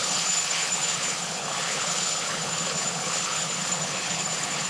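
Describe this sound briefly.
Marine One helicopter running on the ground with its turbine engines at idle: a steady, unbroken rushing noise with a thin, constant high whine.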